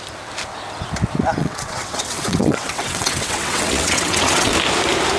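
A group of BMX bikes setting off down the track, tyres hissing on the surface, with scattered clicks and a few voices. The noise builds from about one and a half seconds in.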